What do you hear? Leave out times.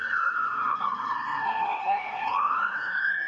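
Aerial ladder fire truck's siren wailing: each cycle rises quickly.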